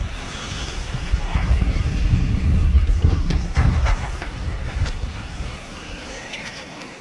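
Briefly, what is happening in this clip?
Electric RC touring car's brushed motor whining, its pitch rising and falling with the throttle as the car laps the track.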